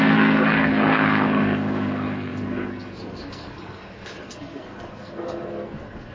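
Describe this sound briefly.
A P-51D Mustang's Packard V-1650 Merlin V-12 engine and propeller in flight overhead.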